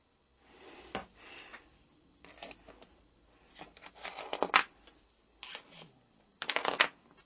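A metal model-railway check rail scraping and clicking against the track's sleepers and fittings as it is worked into place by hand. The sound comes in several short bursts of scrapes and ticks, the loudest a little under 5 seconds in and again about 7 seconds in.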